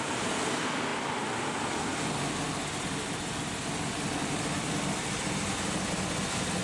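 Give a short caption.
1979 Dodge Li'l Red Express pickup's 360 V8 idling.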